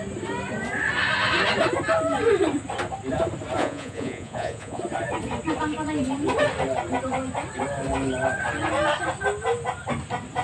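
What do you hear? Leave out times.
Chickens clucking and other birds calling on and off.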